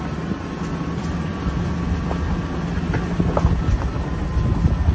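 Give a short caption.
Overland vehicle driving slowly on a gravel road: a low engine drone, tyre noise with small clicks from the gravel, and wind buffeting the microphone.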